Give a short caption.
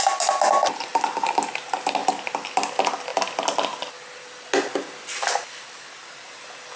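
Kitchen handling sounds.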